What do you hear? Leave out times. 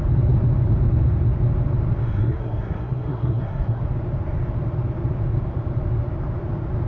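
A steady low rumble on an outdoor nest-camera microphone.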